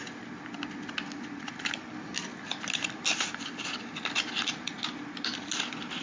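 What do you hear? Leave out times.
Paper card being handled, folded and pressed together by hand: scattered light taps, rustles and scrapes of card against card and the cutting mat.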